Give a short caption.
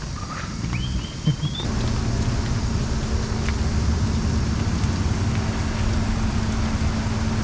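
Cattle mooing.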